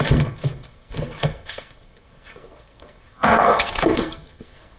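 Cardboard box rustling and scraping as a new carburetor is worked out of it, with faint clicks at first. About three and a half seconds in there is a loud scrape with a knock as the box is pulled off the carburetor.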